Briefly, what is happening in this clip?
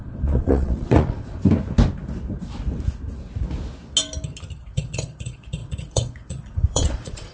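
A utensil stirring in a glass mixing bowl, clinking and scraping against the glass in quick runs of strokes as a cod roe and milk sauce is mixed.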